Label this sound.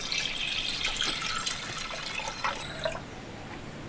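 pouring water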